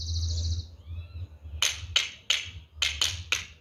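Sharp, dry percussive clicks, roughly three a second, starting a little before halfway through. They are the first of a set of hidden sounds played for listeners to identify by timbre.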